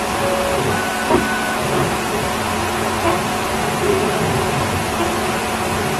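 Vector 3 3D printer's stepper motors whining faintly as the print head moves while printing, in steady tones that change pitch and stop as one move gives way to the next, with a faint tick about one and a half seconds in.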